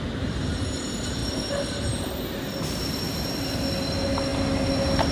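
Škoda electric trolleybus pulling away and passing close by, its electric drive giving a steady whine over a low rumble of tyres, growing louder as it nears.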